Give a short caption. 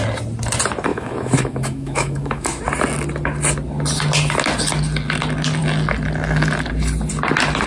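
A crinkly chili package rustling and crackling as its contents are squeezed and scraped out, with many small crackles. A low steady hum runs under most of it.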